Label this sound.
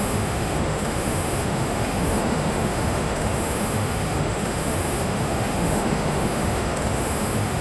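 insects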